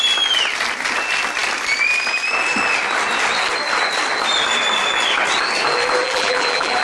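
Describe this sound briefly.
Audience applauding steadily, dense clapping with several high held tones sounding over it.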